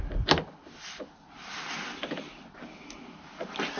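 Steel tool holder being set onto the dovetail of a Dickson-style quick change tool post, metal on metal: a sharp clunk about half a second in, a few lighter clicks, and a soft sliding scrape near the middle.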